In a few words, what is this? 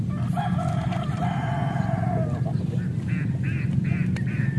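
rooster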